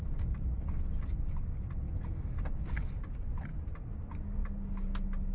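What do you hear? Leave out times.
Cab of a Volvo FH 540 truck under way: steady low engine and road rumble with small irregular rattles and ticks from the cab.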